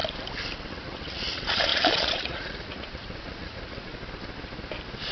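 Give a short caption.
A hooked rainbow trout splashing and thrashing at the water's surface in several short bursts.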